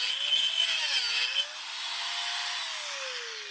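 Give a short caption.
Angle grinder with a cutting disc cutting through birch poles: the motor's whine sags in pitch each time the disc bites into the wood and climbs back as it frees.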